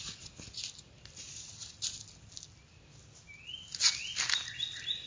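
Dry fallen bamboo leaves rustling and crackling in short irregular bursts, with a bird giving a few short rising chirps about three and a half seconds in.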